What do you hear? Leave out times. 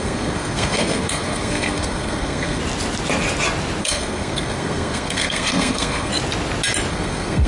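Santoku knife slicing through a cooked chicken thigh on a wooden cutting board, with a fork holding the meat.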